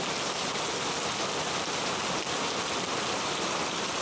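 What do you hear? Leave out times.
Steady rain falling, an even hiss of drops that holds at one level throughout.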